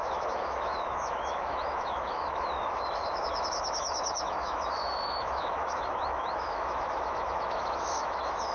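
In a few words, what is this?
songbird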